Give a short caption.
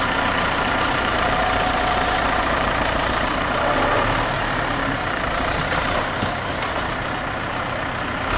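Tractor diesel engine working on a silage pit: a steady loud drone.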